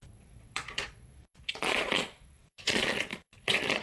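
Plastic Simple Dimple fidget toys, some on keychains, being set into a plastic basket: four or five short clattering knocks and rustles as they are placed.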